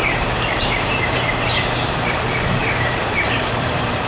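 Outdoor ambience: small birds chirping in short falling notes, repeated every half second or so, over a steady background hiss. A couple of light clicks at the very start.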